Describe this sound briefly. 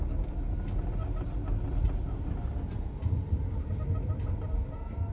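Frankfurt R-type tram riding along the track, heard from inside the car: a steady heavy rumble of wheels on rail, with scattered sharp clicks and a faint steady motor tone.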